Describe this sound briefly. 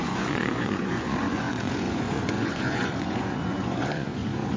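Several dirt bike engines revving as the motocross bikes ride through mud, the pitch rising and falling with the throttle.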